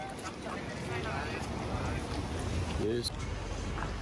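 Street ambience: passers-by talking in short snatches over a steady low rumble, with wind buffeting the microphone.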